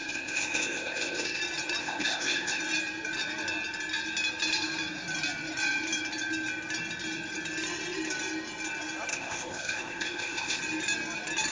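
Many cowbells clanging together without a break, a dense ringing jangle, around Hérens cows fighting in the ring.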